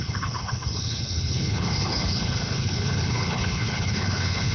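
Steady high-pitched drone of insects such as crickets, over a low steady rumble.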